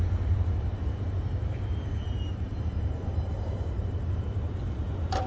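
Low rumble of a departing freight train slowly fading, with one sharp knock near the end.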